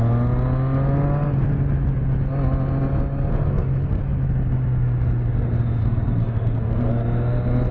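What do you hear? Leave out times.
Motorcycle engine pulling away.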